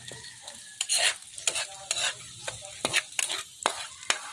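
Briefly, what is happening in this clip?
A metal ladle clicking and scraping in a steel wok of garlic frying in butter, with faint sizzling.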